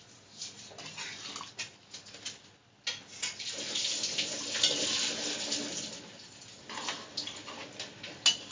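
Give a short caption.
Metal spatula stirring and scraping through a pan of thin chickpea curry, the gravy sloshing, with occasional knocks against the metal pan.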